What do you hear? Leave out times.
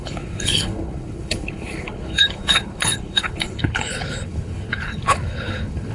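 Metal spoons clinking and scraping against eating bowls and a camping cook pot as people eat, a string of short, sharp clinks at irregular intervals.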